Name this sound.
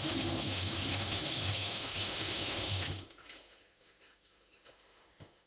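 water tap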